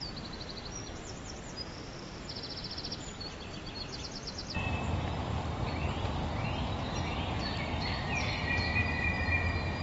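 Small woodland birds singing faintly over a steady hiss: quick high trills and short runs of repeated notes. About four and a half seconds in, the background grows louder with a low hum and other bird calls with falling, sweeping notes, then drops back to the fainter hiss near the end.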